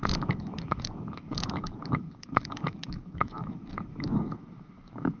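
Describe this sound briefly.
Windsurf board and rig running over light chop, heard through an action camera's waterproof case: a muffled low rumble of water and wind with many irregular clicks and knocks.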